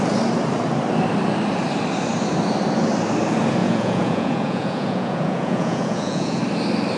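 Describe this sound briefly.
Go-karts lapping a track: engines running steadily, with repeated high-pitched tyre squeals as they corner on the smooth concrete.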